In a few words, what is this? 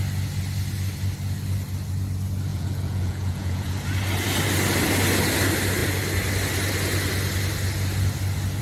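waves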